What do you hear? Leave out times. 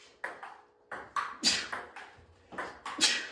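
Table tennis rally.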